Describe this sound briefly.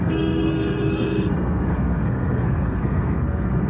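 Steady road and engine noise heard from inside a moving vehicle.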